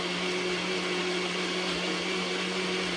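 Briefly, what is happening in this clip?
NutriBullet personal blender running, its cup pressed down to blend a smoothie: a loud, steady motor whine over the churning of the liquid, starting abruptly.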